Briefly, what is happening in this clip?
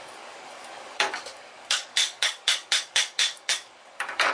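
Sharp taps driving the crankshaft out of a Webra T4 60 model engine's crankcase: a single knock.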